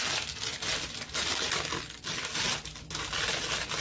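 Thin clear plastic bag crinkling and rustling in irregular bursts as it is pulled open by hand.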